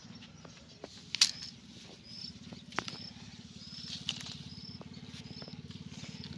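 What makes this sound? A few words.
chirping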